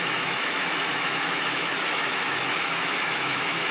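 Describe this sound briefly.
Steady rushing noise, spread evenly from low to high pitch, played back through an iPhone 14 Pro Max's speakers; it starts and stops abruptly.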